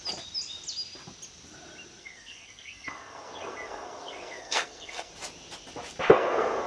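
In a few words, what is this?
bang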